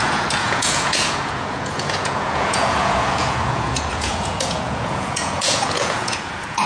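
Light, irregular metallic clicks and clinks from a wrench turning the chain-tension bolt between a minibike's jack plate and engine.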